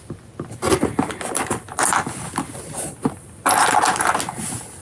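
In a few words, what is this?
plastic bricks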